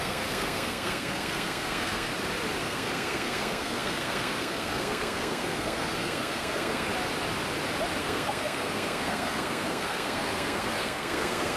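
Large waterfall with several cascades plunging down a cliff: a steady, dense rush of falling water, a little louder from about eleven seconds in.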